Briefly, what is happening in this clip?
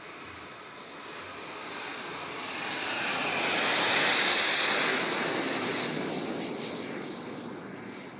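Radio-control model jet's turbine passing close by.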